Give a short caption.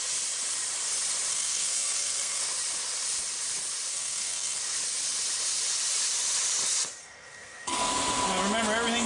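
Thermal Dynamics Cutmaster 60i X plasma cutter cutting through 1-inch steel plate.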